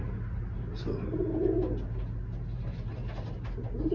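Domestic racing pigeons cooing: a few low coos, one at the start, one about one and a half seconds in and one near the end.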